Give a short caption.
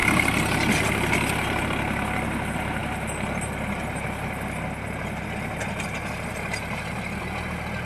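Sonalika DI 35 tractor's diesel engine running steadily under load while it drives a rotavator through the soil.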